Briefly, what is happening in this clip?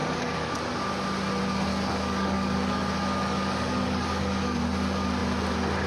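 Volvo EC210 excavator's diesel engine running steadily while the steel bucket scrapes through and dumps rocky soil.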